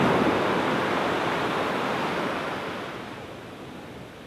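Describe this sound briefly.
Small waves breaking and washing up a sand beach.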